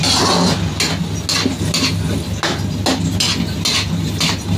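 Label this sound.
spatula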